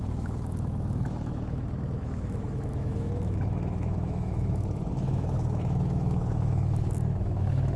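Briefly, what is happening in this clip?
Small outboard motor on a fishing boat running steadily at trolling speed: an even low hum, with a few faint clicks over it.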